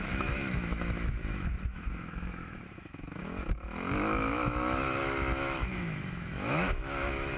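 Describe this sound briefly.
Motocross dirt bike engine heard close from the rider's helmet, revving hard and easing off again and again as the rider accelerates and backs off around the track. Knocks and clatter are heard as the bike hits the bumps.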